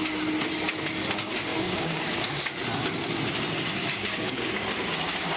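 Engine of a miniature ride-on diesel-style locomotive running steadily as it hauls loaded passenger cars, with a steady low hum and frequent sharp clicks from the wheels on the small-gauge track.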